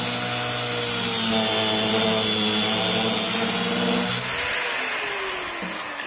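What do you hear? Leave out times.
Electric angle grinder with an abrasive cutting disc running and cutting through a 9-volt battery, its motor pitch wavering as the disc bites.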